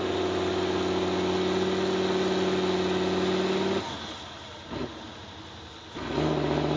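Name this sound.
truck engine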